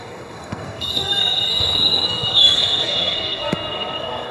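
Basketball bouncing on a gym floor during a game, a few separate thumps. From about a second in there is a long, steady high-pitched tone.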